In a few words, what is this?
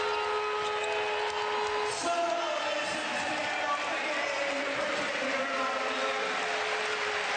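crowd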